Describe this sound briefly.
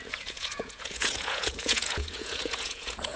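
Traditional stone grinder crushing shallots: the heavy stone pestle knocking and grinding against the stone basin in irregular clicks, with a couple of dull low knocks.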